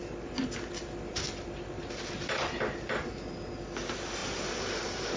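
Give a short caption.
A few faint clicks and taps.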